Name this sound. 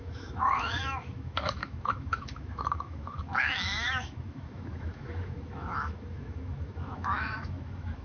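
cat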